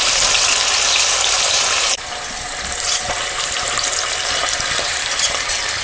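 Chicken pieces and vegetables sizzling in a stainless-steel pressure cooker pot on a portable gas stove as browned chicken is lowered in with metal tongs. The steady sizzle drops suddenly to a quieter level about one and a half seconds in, with a few light clicks later on.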